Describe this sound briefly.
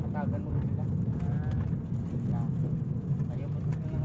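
Steady low rumble of a moving vehicle's engine and road noise, heard from inside the vehicle, with faint indistinct voices now and then.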